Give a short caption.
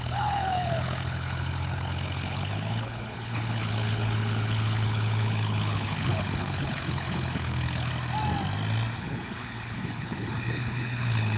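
Powertrac 39 hp tractor's diesel engine running under load, hitched to a loaded trailer stuck in mud.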